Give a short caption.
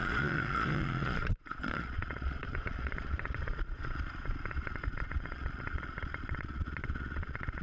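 Honda CRF450 single-cylinder four-stroke dirt bike engine revving up the kicker ramp.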